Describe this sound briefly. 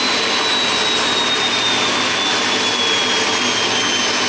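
Samsung WF8804RPA washing machine in its final spin at 800 rpm, the load balanced: a steady high motor whine over the noise of the spinning drum.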